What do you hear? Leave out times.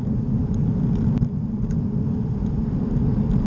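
Steady low rumble of wind buffeting the microphone and tyre noise from a bicycle riding along a road.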